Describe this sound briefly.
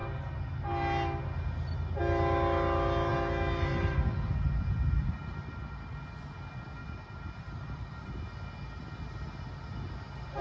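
Union Pacific freight locomotive's air horn sounding from an approaching train: a long blast, a short one and another long one.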